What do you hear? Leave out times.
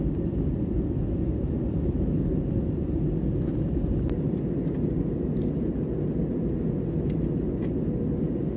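Steady cabin noise of an Airbus A320neo in cruise: an even, deep rush of airflow and engine noise heard from inside the cabin, unchanging throughout.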